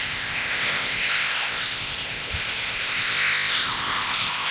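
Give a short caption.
Steam locomotive passing close with its cylinder drain cocks open, giving a loud hiss of escaping steam.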